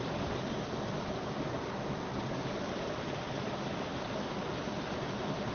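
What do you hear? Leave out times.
Mountain stream spilling over a low cascade into a rocky pool: a steady, unbroken rush of water.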